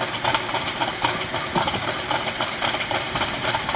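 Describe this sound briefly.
Class 50 diesel locomotive's English Electric 16-cylinder engine running at idle, warming up after a cold start in sub-zero temperatures, with a steady rapid firing rhythm and exhaust hiss.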